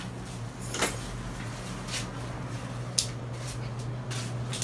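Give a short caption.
Casablanca Lanai ceiling fan running with a steady low electric motor hum. A few sharp clicks are scattered through it.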